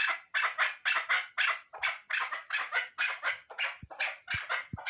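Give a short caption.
Chukar partridge calling.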